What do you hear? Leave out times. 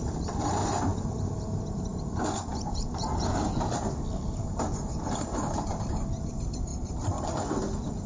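Hydraulic crawler excavator working: its diesel engine runs steadily under load while the bucket scrapes and knocks against loose soil as it levels mounds of earth, with repeated clanks spread throughout.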